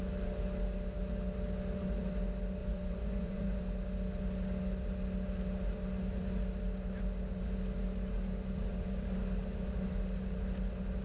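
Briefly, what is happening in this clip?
Motorboat engine running steadily at cruising speed, a constant low drone with a steady hum, over the rushing of the wake water.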